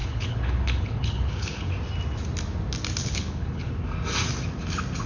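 Grilled crab shell cracking and being chewed: a run of sharp crackles and crunches, thickest about two and a half seconds in and again near the end, over a low steady hum.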